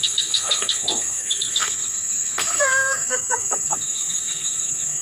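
Steady high insect drone with two short trains of rapid, clicky chirps, and a brief stepped clucking bird call about two and a half seconds in.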